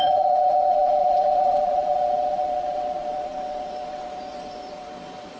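Two-tone doorbell chime: a higher ding and, about half a second later, a lower dong, both ringing on and slowly fading away.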